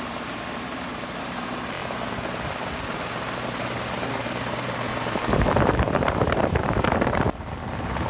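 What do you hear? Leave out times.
Ruud Achiever heat pump outdoor unit running: a steady low hum with the rush of its condenser fan.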